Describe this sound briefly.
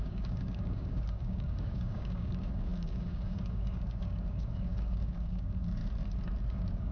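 Steady wind rumble on the camera microphone from riding a road bike at speed, with the tyres rolling on rough asphalt.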